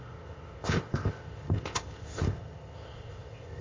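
Clunks and knocks of a Husqvarna Model 41 chainsaw being handled and set down on a workbench: about five sharp knocks between one and two and a half seconds in, the first the loudest.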